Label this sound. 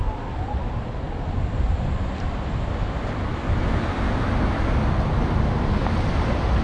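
siren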